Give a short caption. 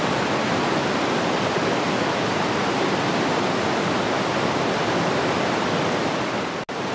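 River water rushing steadily.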